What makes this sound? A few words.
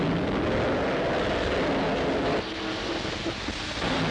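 racing car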